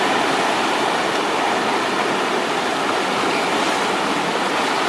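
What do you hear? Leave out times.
Ocean surf breaking over rocks and washing up a sandy beach: a steady rushing wash of water.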